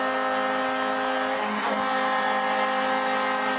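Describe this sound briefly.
The Fort Wayne Komets' ice hockey goal horn blowing one long, steady blast: a chord of several tones held together, signalling a goal.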